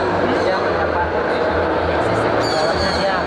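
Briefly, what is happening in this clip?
Men talking close up over the steady murmur of voices in a busy indoor exhibition hall.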